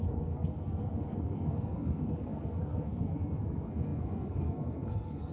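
Steady low rumble of road and engine noise heard from inside a car cruising at highway speed.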